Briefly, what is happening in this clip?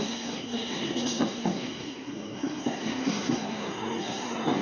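Class 444 Siemens Desiro electric multiple unit pulling out and accelerating past.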